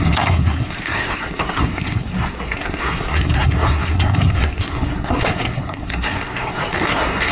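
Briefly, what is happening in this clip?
Sea water sloshing against a drifting wooden outrigger boat's hull, with wind on the microphone, broken by scattered sharp knocks and clatters of gear being handled inside the wooden hull.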